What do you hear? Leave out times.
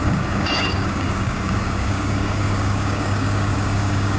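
Komatsu PC300 hydraulic excavator's diesel engine running steadily under load while its steel bucket bashes and scrapes quartzite boulders to break them, giving irregular clanks and knocks of metal on rock.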